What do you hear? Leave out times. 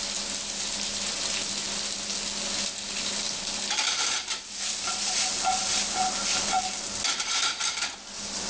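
Sliced mushrooms sizzling in olive oil in a hot frying pan, a steady hiss, as they start to give up their moisture.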